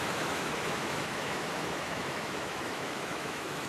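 Small mountain trout stream rushing over rocks: a steady, even hiss of running water that slowly fades.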